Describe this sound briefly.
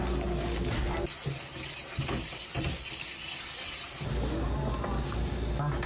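Salt shaken from a plastic shaker over a stainless steel bowl of seasoned green onions, a run of light taps and clicks over a steady low kitchen hum.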